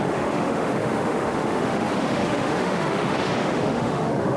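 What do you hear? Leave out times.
Ocean surf washing onto the beach.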